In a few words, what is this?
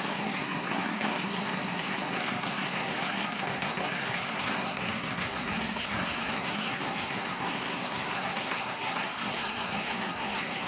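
motorcycle engine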